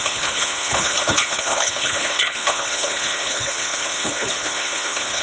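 Clams, mussels, corn and vegetables sizzling in oil in an enamelled pot while being stirred with a wooden spoon: a steady sizzle with a few sharp clicks from the stirring.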